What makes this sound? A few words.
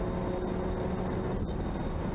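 race car engine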